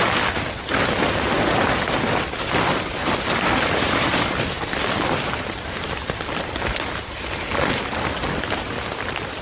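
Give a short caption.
Sleeping bag and bivy fabric rustling and swishing as they are handled and spread out.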